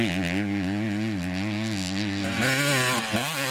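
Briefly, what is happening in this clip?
250 two-stroke dirt bike engine being ridden hard.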